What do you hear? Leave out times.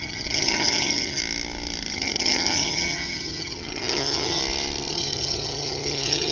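Engines of radio-controlled 3D aerobatic model airplanes buzzing in flight, their pitch rising and falling constantly as the throttle changes through the manoeuvres.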